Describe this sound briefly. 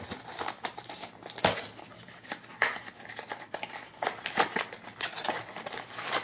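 A small cardboard blind box is handled and opened by hand, its flap prised up and pulled open, with a dense run of sharp clicks and scratchy rustles from the card.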